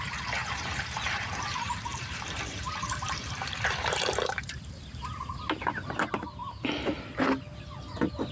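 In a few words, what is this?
pouring water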